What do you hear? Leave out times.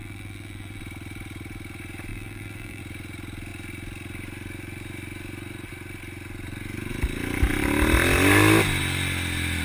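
Yamaha TT-R125 dirt bike's small single-cylinder four-stroke engine running at low speed.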